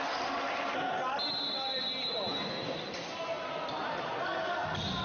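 Futsal players shouting and the ball being struck on an indoor court, all echoing in a large sports hall. A long, steady, high referee's whistle sounds about a second in, and a short one near the end.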